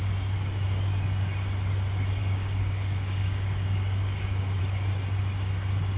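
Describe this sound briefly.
A steady low hum with a faint hiss, unchanging, with no distinct events.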